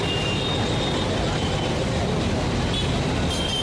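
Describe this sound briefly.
Road traffic noise, with a vehicle engine running, several short horn toots and voices in the background.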